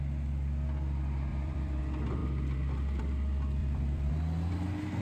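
Gehl R150 skid steer loader's diesel engine running as the machine drives and turns, with some rattling and clicking from the machine in the middle. The engine speed rises about four and a half seconds in.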